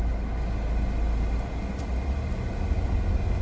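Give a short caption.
Road and engine noise inside a moving car.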